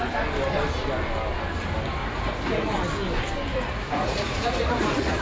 walking in the Night market, Snacks, Binaural recordings, Zoom H4n+ Soundman OKM II ( SoundMap2014016 -26)
Taitung County, Taiwan